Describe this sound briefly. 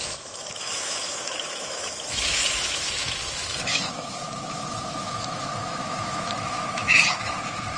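Soya chunks deep-frying in hot oil in a kadai.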